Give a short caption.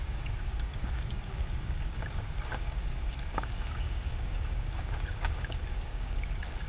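Shallow stream of water running and splashing between rocks in a steady flow, with scattered small drips and plinks.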